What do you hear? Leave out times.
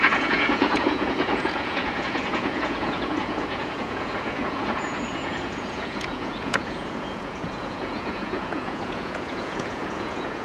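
Steam locomotive hauling a train of coaches away along the line.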